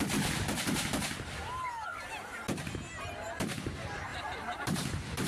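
Fireworks bursting: a quick run of loud bangs in the first second, then four more single bangs with crackling between them.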